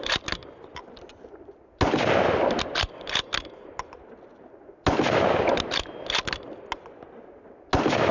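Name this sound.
rifle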